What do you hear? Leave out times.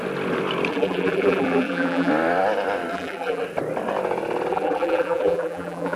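Several 250 cc two-stroke motocross motorcycles revving, their engine notes rising and falling over one another as riders accelerate and back off.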